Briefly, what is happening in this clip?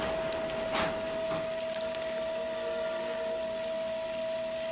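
Electric pottery wheel running with a steady tone while a loop trimming tool scrapes the foot of a leather-hard clay cup, peeling off ribbons of clay.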